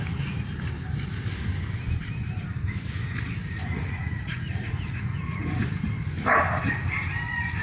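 A rooster crowing: a loud first note about six seconds in, trailing into a thinner held note for about a second, over a low steady rumble.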